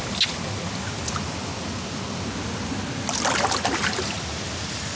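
Steady rush of river water, with one sharp click about half a second in. Splashing about three to four seconds in, as a salmon is let go from the hands back into the current.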